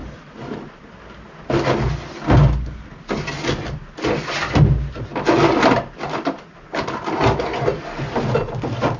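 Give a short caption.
Irregular knocks and clatter of metal pieces being moved and sorted by hand, a rummage for a piece of tool steel.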